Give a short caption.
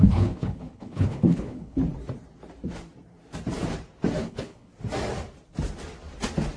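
Footsteps and handling rustle from a handheld phone carried through a house.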